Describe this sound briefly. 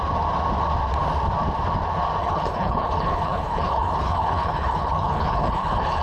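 Steady wind rush over a bicycle-mounted camera's microphone, mixed with road and tyre noise from a bike ridden at speed on asphalt.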